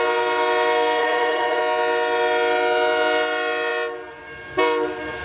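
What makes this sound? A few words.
locomotive horn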